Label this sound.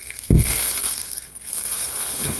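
gas torch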